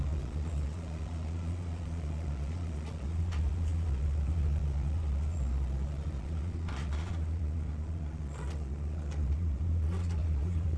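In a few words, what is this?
vehicle engine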